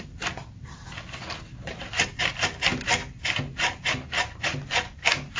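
Elevator push rod of a Vertigo F5J glider being worked back and forth inside the fuselage boom, rubbing as it slides and moving the elevator. The rubbing starts about two seconds in, at about three strokes a second.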